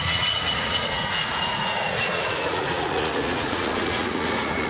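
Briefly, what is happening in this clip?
Airbus A320-family airliner's twin jet engines at takeoff thrust as it lifts off and climbs away: a steady, loud rushing roar with a high engine whine that slowly falls in pitch.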